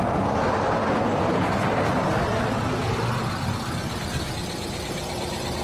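Road traffic noise: a motor vehicle passing close by. It is loudest at the start and fades over the next few seconds into a steady rumble.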